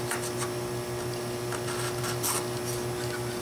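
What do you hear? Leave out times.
A few short, faint scrapes and taps as a sanding block is rubbed on a small painted steel oil box, lightly sanding it between coats of sealer.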